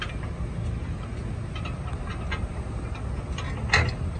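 Light metal clicks and taps of steel U-bolts being slid up through a step-tube bracket around a trailer tongue, with a sharper clack about four seconds in and another just after. A steady low outdoor rumble sits underneath.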